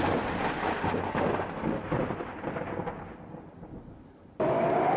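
Thunder rolling and crackling with a string of sharp cracks, fading away over about four seconds. About four and a half seconds in, a different sound cuts in abruptly, carrying a steady tone that rises slightly.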